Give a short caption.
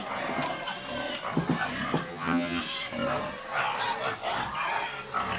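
Pigs grunting in short, irregular calls.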